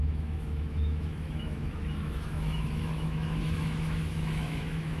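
Small motorboat's engine running steadily with a low drone and a steady hum, dipping a little in loudness just at the start. A faint hiss of water runs along the hull.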